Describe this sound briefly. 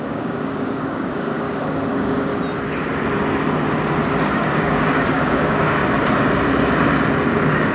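Kenworth semi truck's diesel engine running under power as the tractor-trailer pulls away and drives past, its engine note rising and falling.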